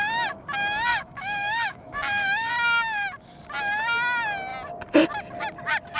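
Goose honks: about six drawn-out honks, each rising and falling in pitch, then a quicker run of short honks and clucks near the end.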